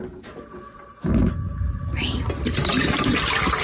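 Water poured from a glass bowl into a large metal cooking pot, splashing and filling from about two seconds in. A low thump comes a little over a second in.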